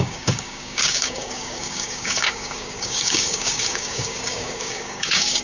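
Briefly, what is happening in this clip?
Stiff old paper being handled and unfolded, crinkling and rustling in scattered bursts.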